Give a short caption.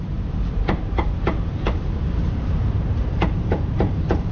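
Meat cleaver chopping meat on a round wooden chopping board: irregular runs of sharp knocks, over a steady low rumble.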